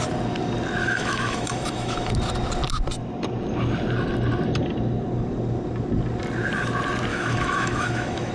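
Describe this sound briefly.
Spinning rod and reel being handled in a plastic kayak: scattered clicks and knocks from the reel and rod.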